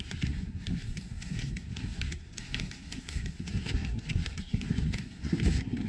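Ridden horse's hoofbeats: a quick, uneven run of sharp clicks over a steady low rumble.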